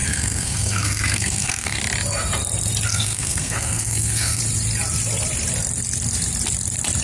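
Homemade battery-motor toy boat churning water in a plastic basin: a steady light splashing and trickling from its propeller wake over a low steady hum. Two sharp clicks come near the end.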